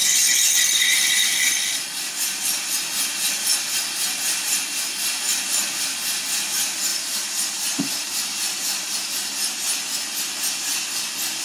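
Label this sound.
coffee roaster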